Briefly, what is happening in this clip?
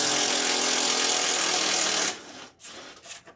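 A power tool runs in bursts while car parts are taken apart.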